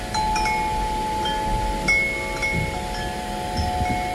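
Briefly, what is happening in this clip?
Soft chime tones struck at irregular moments, each ringing on and fading, the whole growing gradually quieter.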